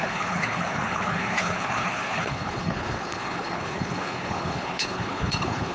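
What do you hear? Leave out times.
Small steel spoon scraping and clinking against a small steel bowl while stirring rice.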